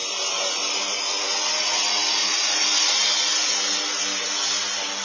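EGO Power+ Select Cut XP 56-volt battery self-propelled lawn mower running steadily, its motor and blades whirring as it cuts wet grass about 4 inches tall.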